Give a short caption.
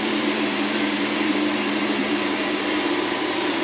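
Steady loud rushing roar of machinery beside the Boeing 747 Shuttle Carrier Aircraft.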